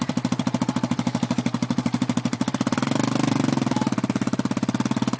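Engine of the vehicle towing a sledge on a rope, running with a fast, even chugging pulse of about a dozen beats a second. About two and a half seconds in it revs up briefly to a louder, smoother note, then drops back to the chugging.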